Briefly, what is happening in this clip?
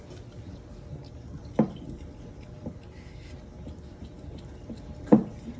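French bulldog licking the inside of a jug, a run of small wet clicks and laps.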